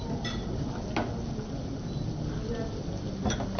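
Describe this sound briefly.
Cooking at a busy kitchen counter: a spoon stirring and clinking in a bowl over a steady frying sizzle.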